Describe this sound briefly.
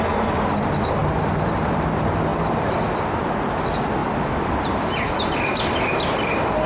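Steady street traffic noise with birds chirping.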